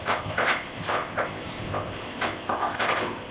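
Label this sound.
dumbbell workout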